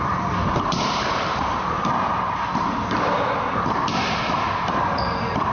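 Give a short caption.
Racquetball rally.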